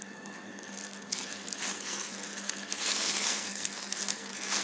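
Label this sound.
fabric rustling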